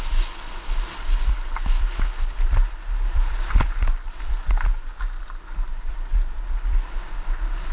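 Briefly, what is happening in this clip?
Wind rushing over the microphone of a helmet camera on a mountain bike descending a rough dirt trail, with a constant low rumble and frequent knocks and rattles as the bike hits bumps.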